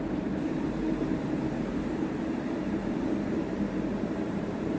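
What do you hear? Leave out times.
Spray booth ventilation fan running steadily: a constant airy hum with a low steady tone.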